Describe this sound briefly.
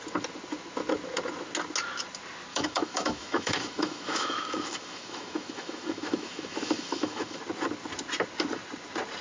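Hand screwdriver backing out the factory radio's mounting screws in a car dashboard.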